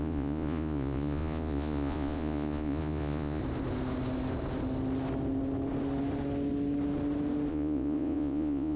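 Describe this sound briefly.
Sport motorcycle engine heard from the rider's seat over wind and road rush. It holds a steady note at cruising speed.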